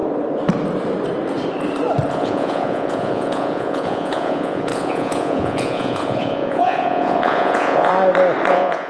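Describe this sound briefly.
Plastic table tennis ball clicking off the rackets and the table in quick rallies, echoing in a large hall, over a steady background of voices.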